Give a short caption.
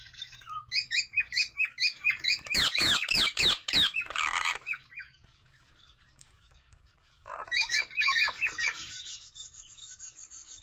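Indian ringneck parakeets calling in several bouts of rapid, short, high chattering notes, with pauses between bouts.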